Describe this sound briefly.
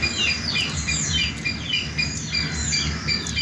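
A young chicken chick peeping loudly and over and over while held in the hand.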